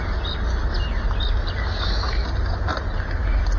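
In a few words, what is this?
ambient noise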